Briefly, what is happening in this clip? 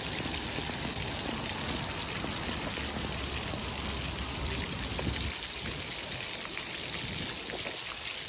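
A row of small ground-level water jets splashing steadily back into a shallow fountain pool, a constant pattering of falling water.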